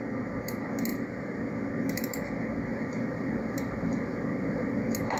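Steady room hiss with a few soft clicks of a computer mouse: one about half a second in, a pair about one and a half seconds in, and a sharper one near the end.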